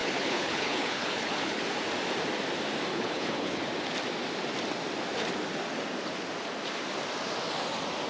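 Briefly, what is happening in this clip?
Sea waves breaking and washing up a sand-and-shingle beach, a steady rushing noise.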